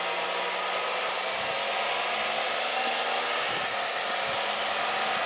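Steady wind rush on the helmet microphone of a motorcycle riding with the face shield open, with a faint steady engine hum underneath.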